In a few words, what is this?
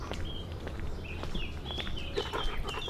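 footsteps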